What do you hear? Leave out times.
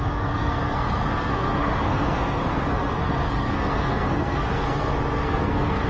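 Motorcycle engine running at a steady cruising speed, its pitch drifting slowly lower, over constant wind and road noise.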